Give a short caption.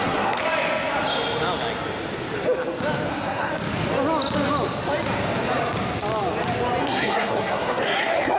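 Indoor basketball game on a hardwood gym floor: a ball bouncing, sneakers squeaking in short sliding chirps, and players' voices calling out through the play.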